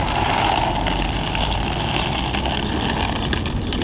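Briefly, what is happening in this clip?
Inline skate wheels rolling on rough asphalt: a steady rolling hiss and rumble.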